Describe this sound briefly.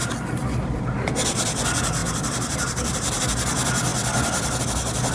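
Colored pencil rubbing back and forth on paper as a stripe is shaded in: a faint, continuous scratching.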